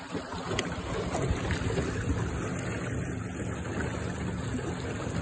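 Aluminium jon boat under way on a Minn Kota Endura Max 45 electric trolling motor at full speed: water washing along the hull with a steady low hum, and wind buffeting the microphone.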